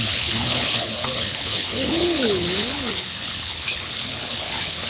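Beef pepper rice with corn frying on a hot iron plate: a steady sizzling hiss, with a metal spoon stirring and scraping the rice and meat across the plate.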